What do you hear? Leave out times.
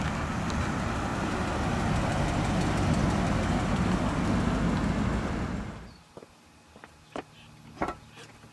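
1965 AMC Rambler Marlin with its 327 V8 driving past, engine and tyres getting louder as it comes near.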